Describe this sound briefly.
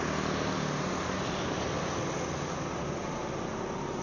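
A vehicle engine running steadily under a haze of road noise, its low hum drifting slightly up and down in pitch.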